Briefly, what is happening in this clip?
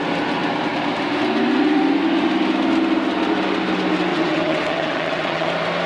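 DCC sound-fitted model diesel locomotives running on a layout.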